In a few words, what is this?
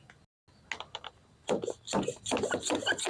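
spray bottle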